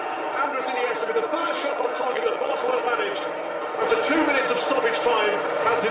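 A man's voice, likely match commentary, over loud stadium crowd noise.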